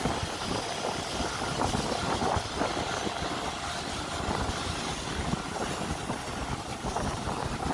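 BNSF intermodal freight train climbing the curve below: a steady low rumble.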